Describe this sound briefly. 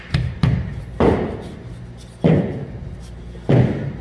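Irregular sharp knocks and thuds, about a dozen, from a wooden rolling pin and a thin sheet of dough being worked, lifted and set down on a hard countertop.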